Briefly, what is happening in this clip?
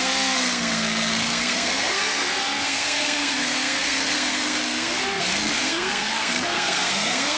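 Car burnouts: engines revving up and down over the hiss of spinning, squealing tyres, in long bursts.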